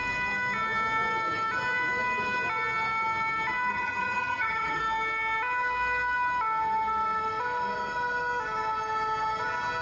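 Fire truck two-tone siren, alternating high and low notes about once a second as the fire engines approach; the tones of a second siren overlap it in the later part.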